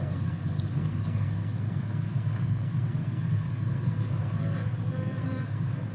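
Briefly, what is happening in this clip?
A fly buzzing steadily over wind, with short bird chirps a few times in the background.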